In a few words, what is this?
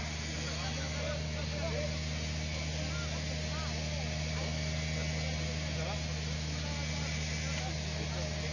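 engine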